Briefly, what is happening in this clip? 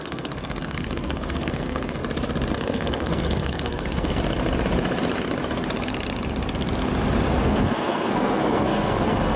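River passenger launch MV Karnaphuli-3 under way at speed: a steady engine drone mixed with the rush of water from its bow wave.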